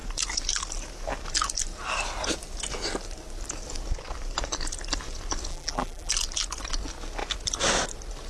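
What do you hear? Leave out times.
Close-miked eating of braised beef tendon in chili sauce: irregular wet bites and chewing of the gelatinous tendon, with several louder bites spread through.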